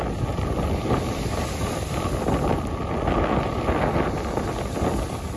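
Strong wind buffeting the microphone with a steady rumble, over small lake waves breaking and washing up onto a sandy shore.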